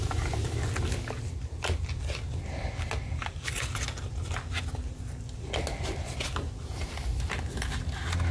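Hands handling a plastic power side-mirror housing and its wiring: scattered light clicks and rustles as the wires are fed back through, over a low steady hum.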